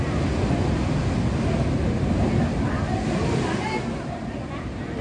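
Sea waves breaking at the mouth of a rocky sea cave, a continuous rush of surf and water washing over the rocks, easing a little in the last couple of seconds. Faint voices underneath.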